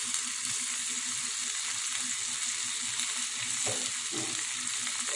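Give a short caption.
Chopped green capsicum sizzling steadily in butter in a nonstick frying pan, with soft scraping as a silicone spatula stirs it.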